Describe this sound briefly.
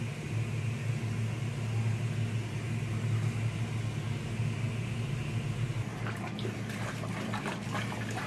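Garden hose pouring water into a small plastic dog paddling pool: a steady rushing fill with a low hum.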